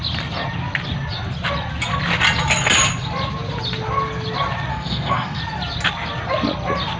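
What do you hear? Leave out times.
Backyard farm ambience: chickens clucking and birds calling in short scattered chirps, with a few sharp knocks from the handheld phone being carried and handled.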